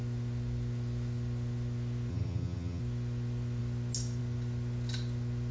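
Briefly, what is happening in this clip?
Small parts of a RockShox Charger 2.1 damper's compression adjuster clicking as they are fitted together by hand over a steady low hum.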